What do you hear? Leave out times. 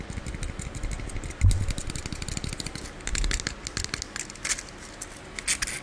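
A plastic fidget cube worked close to the microphone: scattered clicks and scratchy rubbing from its buttons and switches.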